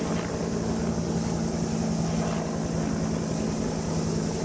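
A steady low mechanical drone, like an engine running, holding one pitch throughout.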